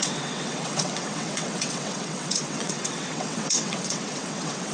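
A screwdriver turning the cable clamp screws on a blue caravan hook-up plug. It makes faint, irregular small clicks of metal against the screw and the plastic housing, with one sharper click a little under four seconds in.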